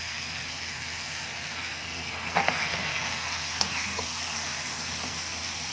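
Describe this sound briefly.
Sliced squash and chayote with ground beef sizzling in a wok as a metal spatula stirs them.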